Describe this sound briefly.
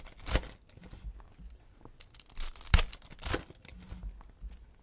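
Foil trading-card packs being torn open one after another.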